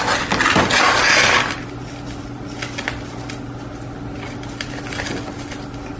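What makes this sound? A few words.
potting mix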